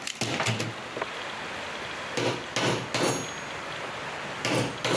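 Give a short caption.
Hammer striking a long steel chisel driven down through the copper windings of a generator stator to cut them out, with metallic strikes.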